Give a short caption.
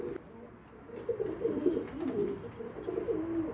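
Domestic pigeon cooing in low, wavering rolls: the courtship cooing of a male circling a hen.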